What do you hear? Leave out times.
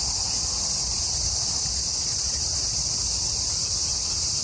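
Insects, crickets, chirring in a steady high chorus over a low rumble.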